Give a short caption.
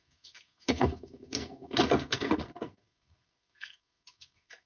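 Loose parts of a desk-mount monitor arm being handled on a table: scattered sharp clicks and knocks of metal pieces, with short rustles in between.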